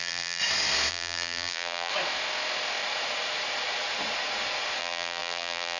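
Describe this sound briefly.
Kreg plunge track saw running and cutting along its track through a wood-and-epoxy river tabletop, with the hose-connected Fein Turbo I dust extractor running alongside.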